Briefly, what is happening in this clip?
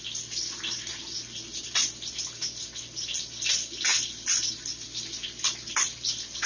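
Cooking clatter.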